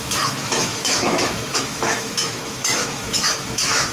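A spatula scraping and stirring a tomato and onion masala in a black kadai, about three quick strokes a second over a steady sizzle of frying.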